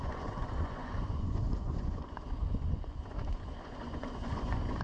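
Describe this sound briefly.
Mountain bike rolling fast down a dirt trail: a steady low rumble of wind buffeting the camera microphone and tyres on dirt.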